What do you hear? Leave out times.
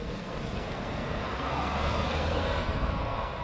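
Road traffic.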